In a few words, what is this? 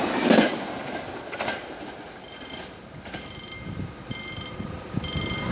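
passing train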